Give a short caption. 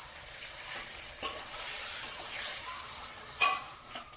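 Dried red chillies sizzling in hot oil in a steel kadai with cumin seeds and a bay leaf, a spice tempering (phoron). The sizzle starts loud and slowly dies down, while a metal spatula stirs and scrapes the pan with a couple of clinks.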